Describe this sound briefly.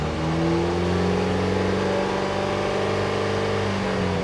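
2024 Toyota Tacoma's 2.4-litre turbocharged four-cylinder running in place, its exhaust leaving through a home-made rear-axle exhaust dump with the resonator and tip removed.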